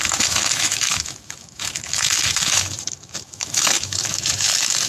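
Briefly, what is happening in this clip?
Irregular crinkling and rustling of something being handled close by.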